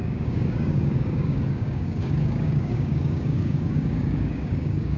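Steady low engine rumble of nearby road traffic, with faint voices in the background.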